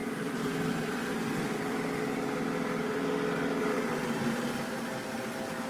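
Speedboat engine running at low speed, a steady drone.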